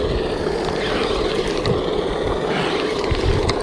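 Steady droning hum of paddlewheel pond aerators churning the water, with a few soft knocks from handling the rod and reel close to the microphone.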